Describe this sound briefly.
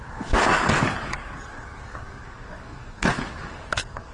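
Aerial consumer fireworks going off overhead.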